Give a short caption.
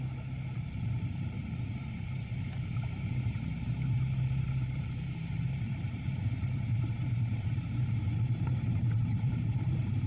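Underwater scooter's motor running steadily underwater.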